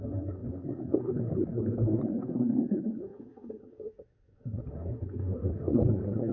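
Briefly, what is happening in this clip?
Scuba diver breathing through a regulator underwater.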